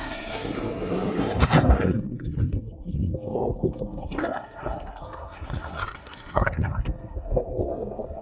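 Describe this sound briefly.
Surf sloshing and splashing against a waterproof action camera at the waterline.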